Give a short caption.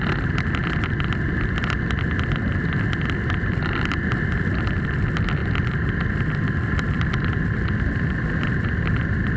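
A vehicle driving steadily along a road: engine and road noise as one constant, unchanging drone.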